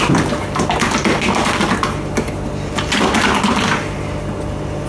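Plastic shaker bottle of pancake batter being shaken hard by hand: fast rattling knocks in two bouts, the first about two seconds long and the second about a second, stopping about four seconds in.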